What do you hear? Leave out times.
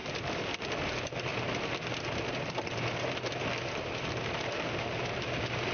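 Heavy rain pelting the windshield and roof of a moving car, heard from inside the cabin: a dense steady hiss full of sharp individual hits. The car's low steady hum runs underneath.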